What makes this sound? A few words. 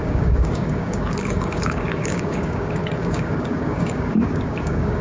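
foil pouch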